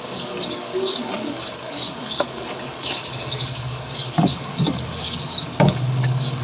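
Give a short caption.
Small birds chirping over and over, short high calls all through.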